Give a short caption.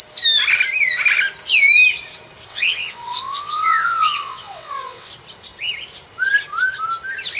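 Songbirds chirping and singing: many short, varied whistled notes, rising and falling glides and quick trills in irregular bursts, with brief lulls.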